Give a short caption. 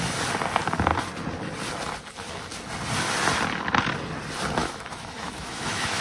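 Waffle car-wash sponge soaked in thick suds, squeezed and squished by gloved hands.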